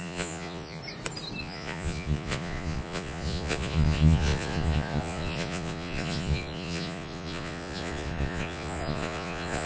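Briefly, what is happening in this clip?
A deck of stiff cardstock photo cards being flipped and slid one after another in the hands, a steady run of light clicks and flaps.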